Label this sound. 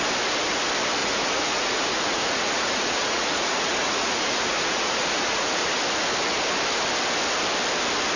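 hiss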